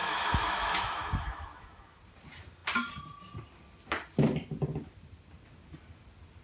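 A hand-held hot-air blower running steadily, stopping about one and a half seconds in. After it come several short knocks and thunks, the loudest about four and a half seconds in.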